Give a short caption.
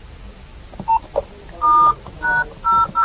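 Nokia 1011 keypad tones: a series of short two-tone DTMF beeps as keys are pressed in irregular groups.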